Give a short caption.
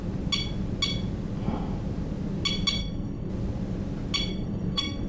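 ToolkitRC smart charger beeping at each button press while its menus are stepped through: about ten short, high beeps, irregularly spaced.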